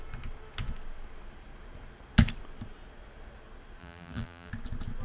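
Typing on a computer keyboard: a run of irregular keystrokes, with one sharper, louder key strike about two seconds in.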